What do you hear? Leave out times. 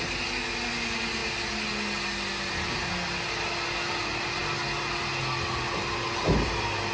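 A woodworking power tool's motor winding down.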